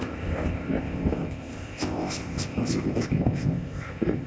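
Twin-tip art marker nib scratching over sketchbook paper in short colouring strokes, faint. The strokes come sparsely at first, then about four a second from about two seconds in.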